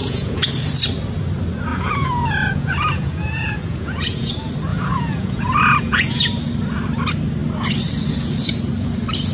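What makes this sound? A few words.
monkey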